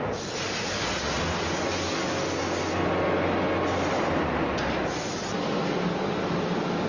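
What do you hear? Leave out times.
Melamine short-cycle press line running: a steady, loud mechanical rumble and clatter from the machinery, broken by several short hisses.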